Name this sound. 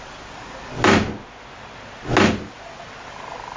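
hammer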